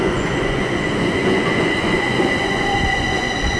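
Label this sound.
subway train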